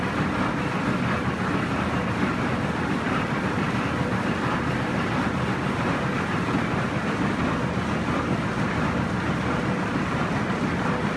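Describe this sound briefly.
Belt-driven ore-processing machinery of a gold stamper plant running, with line shafting, pulleys and a Wilfley shaking table, and water running over the table. The sound is a dense, steady rumble with a faint steady hum in it.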